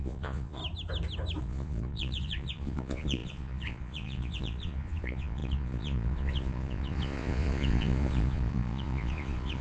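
Chicks peeping: many short, high cheeps in quick scattered runs. About three-quarters of the way through, a rustling swell joins them for a second or two.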